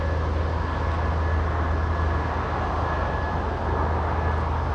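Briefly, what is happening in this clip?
Twin Aviadvigatel PD-14 turbofan engines of an Irkut MC-21-310 airliner at taxi power: a steady jet engine rumble with a thin, high, even whine.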